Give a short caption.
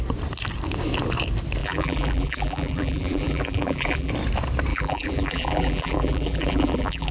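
Close-up eating sounds: a man biting, gnawing and chewing a piece of chicken from green curry, with irregular sharp smacks and clicks of the mouth throughout.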